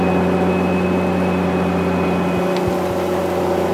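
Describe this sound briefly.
Challenger MT765B tracked tractor's engine running steadily under load as it pulls an eight-furrow Grégoire Besson plough.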